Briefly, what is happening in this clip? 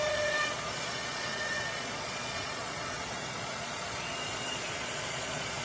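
Four-spindle CNC router running.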